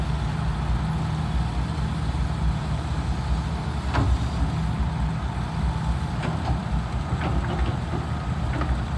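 Komatsu PC200-7 excavator's six-cylinder diesel engine running steadily as the machine swings its upper structure around on a lowboy trailer. A few short sharp clicks come about three and a half seconds in and several more near the end.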